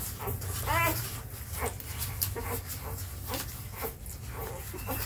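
Newborn Labrador puppies squeaking and whimpering as they jostle to nurse, with one louder rising squeal about a second in, over many short smacking clicks of suckling and a steady low hum.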